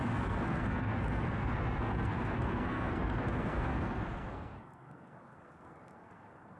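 Traffic on the concrete highway bridge overhead: a loud, steady rumble of tyres and engines heard from beneath the span. It cuts off abruptly about four and a half seconds in, leaving a much quieter steady hiss of wind and water.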